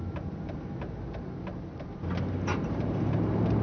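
Engine hum and road noise heard from inside a moving vehicle's cab; the hum grows louder about two seconds in as the engine picks up. Faint, regular ticking runs through it, with one sharper click near the end.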